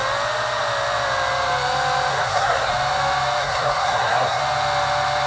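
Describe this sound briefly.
WLtoys V262 quadcopter's electric motors and propellers whining loud and steady, heard close up from the craft itself, the pitch wavering up and down as the throttle changes.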